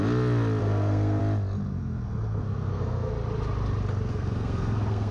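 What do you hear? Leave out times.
Motorcycle engine heard from the rider's seat while riding in traffic, with wind and road noise. The pitch climbs and falls with the throttle.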